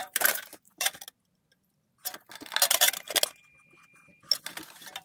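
Rapid back-and-forth strokes of a hand file or rasp along the edge of a thin aluminium sheet clamped between angle irons, trimming the edge down to its marked line. The strokes come in short runs with brief pauses between them.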